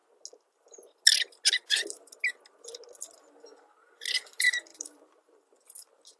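Light rustling, tapping and crinkling of photocards and plastic binder sleeves being handled, with two brief bouts of crinkling about a second in and again about four seconds in.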